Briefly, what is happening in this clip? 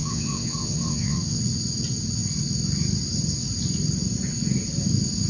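Steady, high-pitched drone of a crickets' and insects' chorus.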